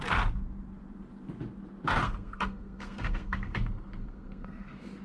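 Hard clear plastic clicking and clattering as a figure display-stand arm and a blister tray are handled. There are a few louder clattery bursts, the loudest about one and a half seconds in, followed by quicker, lighter clicks.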